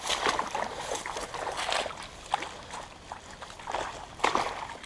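Irregular splashing and sloshing in shallow water as a hooked fish is reeled in and brought to the bank, in a few separate bursts.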